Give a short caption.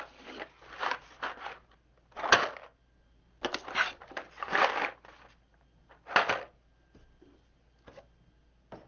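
Small cardboard boxes and packaging handled by hand: repeated bursts of crinkling, tearing-like rustle mixed with sharp clicks and taps as items are picked up and set down.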